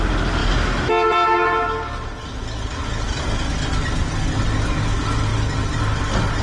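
A car horn sounds once, loudly, for about a second, followed by a steady low hum.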